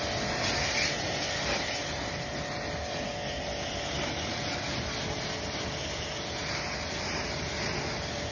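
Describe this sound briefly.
Pressure washer pump running steadily while its foam cannon hisses out a spray of shampoo foam.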